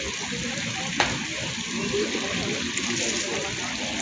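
Steady outdoor background hiss with faint, indistinct voices in the distance, and a single sharp click about a second in.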